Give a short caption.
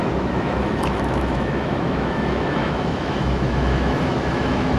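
Steady rushing background noise.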